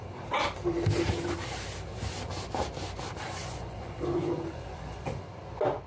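A seasoning shaker jar shaken over a raw beef roast, with a light rattle and sprinkle. Two short, sharp, loud sounds come about half a second in and again near the end.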